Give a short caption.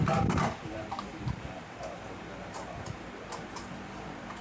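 Dishes and utensils knocking and clinking in a kitchen sink as they are washed by hand.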